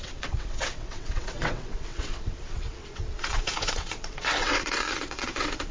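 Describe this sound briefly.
Tape being peeled off the entrance of a bee swarm box: a run of crackling clicks.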